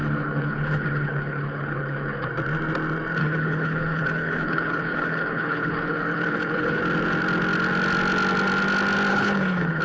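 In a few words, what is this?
motorcycle engine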